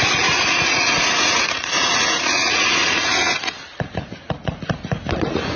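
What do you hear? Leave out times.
A 268-shot, 1.2-inch fireworks cake firing its tubes in rapid succession, with shots and bursts popping and crackling overhead.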